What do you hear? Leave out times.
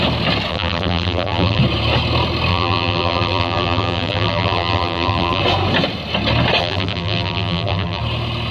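JCB backhoe loader's diesel engine running and revving in several long surges as the front bucket pushes and scoops rocky rubble, with stones clattering against the steel bucket.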